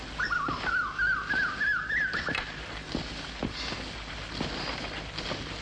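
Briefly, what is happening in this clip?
Forest ambience.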